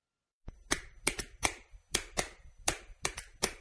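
Hands clapping in sharp single claps, about three a second and unevenly spaced, starting after a brief gap of silence.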